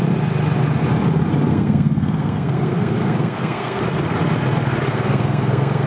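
Small motor scooter engine running steadily while riding along a street, with road and wind noise. The engine note eases for a moment a little past halfway, then picks up again.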